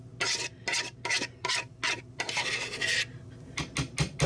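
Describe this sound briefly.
Metal spoon scraping and spreading a thick, creamy casserole mixture over squash in a metal baking pan.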